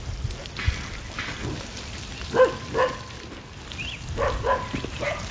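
Water pattering from a watering can's rose onto soil and seedling leaves. Over it, short animal calls come in pairs, a couple of times near the middle and again toward the end.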